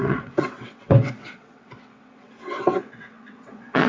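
A wooden board being handled at a benchtop planer: a heavy thud about a second in, light scraping and knocking, and a sharp knock near the end, over a faint steady hum.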